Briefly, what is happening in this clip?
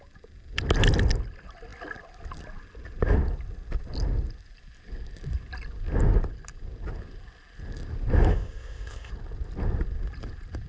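Ocean water sloshing and gurgling against a handheld waterproof camera at the surface and underwater.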